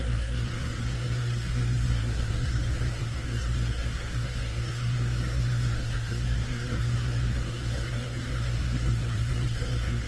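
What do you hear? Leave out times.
CNC vertical machining centre milling a plate under flood coolant: a steady low machine hum with a fainter hiss of coolant spray, unchanging throughout.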